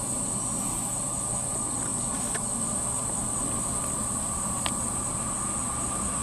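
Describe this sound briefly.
Steady high-pitched drone of insects.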